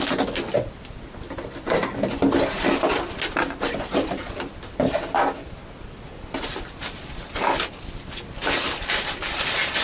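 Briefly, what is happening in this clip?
A cardboard box being opened and plastic-wrapped vacuum cleaner parts pulled out of its cardboard insert: irregular crinkling of plastic bags and scraping and flapping of cardboard.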